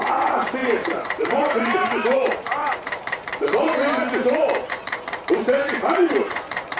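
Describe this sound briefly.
Vintage tractor engine idling with an even knocking beat, under almost continuous talking.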